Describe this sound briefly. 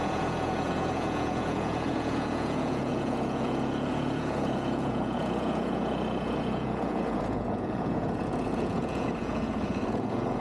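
Quad (ATV) engine running as it is ridden through snow, a steady motor note over a wash of noise.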